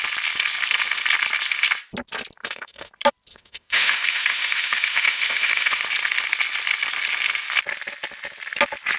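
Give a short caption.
Handheld hot-air blower running with a steady high hiss, drying a touch-up on a wooden table edge.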